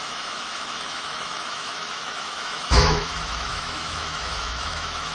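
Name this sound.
static noise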